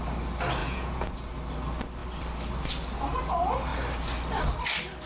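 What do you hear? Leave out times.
Scattered short breathy vocal sounds and movement noises over a steady low hum.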